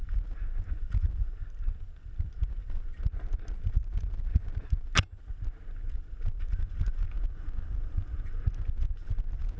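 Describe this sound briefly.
Mountain bike riding fast down a rough dirt trail: steady wind rumble on the bike-mounted camera's microphone.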